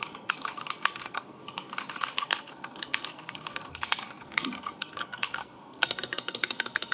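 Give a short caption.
Fast typing on an AKKO 3098S mechanical keyboard fitted with TTC Speed Silver linear switches.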